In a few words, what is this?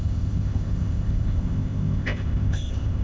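truck engine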